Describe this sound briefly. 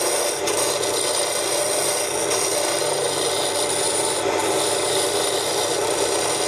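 Homemade wood lathe running while a hand-held turning tool cuts into the spinning wooden blank: a steady scraping rasp of wood being turned over the even hum of the lathe's electric motor and belt drive.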